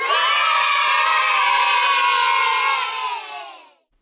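A group of children cheering together in one long cheer, sliding slightly down in pitch and fading out near the end.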